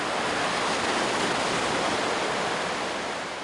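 Ocean surf washing onto a sandy beach: a steady rushing that fades out near the end.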